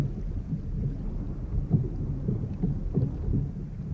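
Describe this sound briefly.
Wind buffeting an action-camera microphone out on open water: a steady, uneven low rumble with scattered small clicks.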